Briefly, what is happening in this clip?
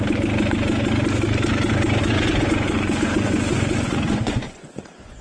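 Dirt bike engine running under way, its pitch rising and falling with the throttle.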